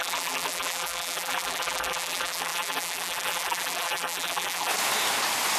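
Steady rain falling on wet pavement and grass: an even hiss with scattered ticks of individual drops.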